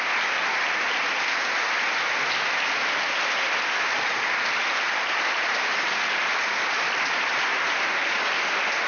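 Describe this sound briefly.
Audience applauding, steady and unbroken.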